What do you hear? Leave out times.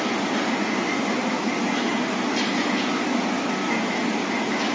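Steady running noise of a train, an even rail sound that does not rise or fall.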